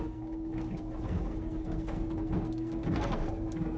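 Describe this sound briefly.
Timber truck's hydraulic loading crane at work: a steady hydraulic whine, with irregular knocks and clunks scattered through it.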